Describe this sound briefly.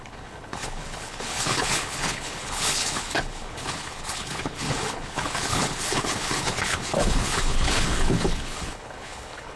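Fabric rustling from a cloth bag and a sleeping bag being handled, broken by several sharp knocks and bumps.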